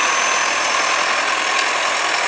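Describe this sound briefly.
John Deere 6430 Premium tractor's four-cylinder diesel running under load while pulling a Kverneland four-furrow reversible plough through the soil; it grows louder as the tractor passes close and fades as it moves away.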